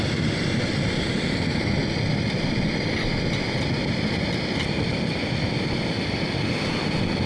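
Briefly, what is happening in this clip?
Jetboil Zip canister stove's gas burner running with a steady, loud hiss.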